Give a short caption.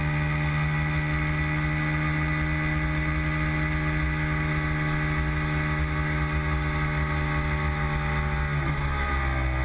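Racing motorcycle engine heard on board at full race pace.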